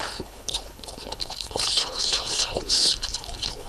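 A person chewing a mouthful of rice with buffalo innards curry: a string of short clicks and mouth noises, the loudest about three seconds in.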